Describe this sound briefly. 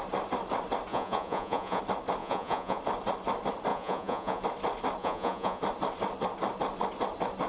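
Steam locomotive exhaust ("stack talk") from Hammond Lumber Co. No. 17, chuffing in a rapid, even beat as the engine works steadily along the track, heard from right beside the boiler.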